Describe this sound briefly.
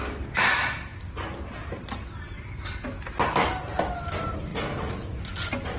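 A few sharp knocks and clatters of kitchen work with cookware and utensils.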